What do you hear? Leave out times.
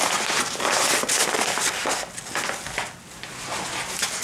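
The fabric of a collapsible Roundflash beauty dish rustling and crinkling, with small clicks, as it is twisted and folded down by hand.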